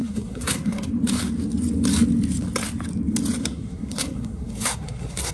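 Repeated short scraping strokes, about two a second, over a low rumble that fades about four and a half seconds in.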